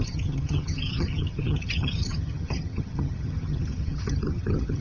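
Cat purring close to the microphone, a steady low rumble, with soft clicking mouth sounds mixed in.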